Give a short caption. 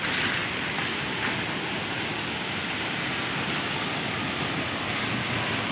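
Steady, soft rushing of wind through the forest's trees and foliage.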